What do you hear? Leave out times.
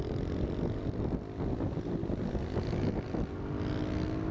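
Motorcycle engines running and revving, their pitch rising and falling.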